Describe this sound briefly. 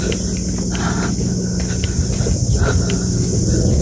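Footsteps on a hard paved path, scattered short clicks, over a steady low rumble of wind on the microphone and a steady high-pitched insect drone.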